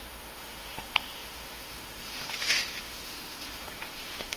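A brief splash at the water's surface about two and a half seconds in, with a couple of sharp clicks before and after it.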